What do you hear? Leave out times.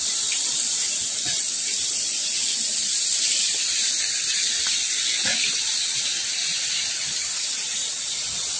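Steady high-pitched outdoor hiss with no clear pitch.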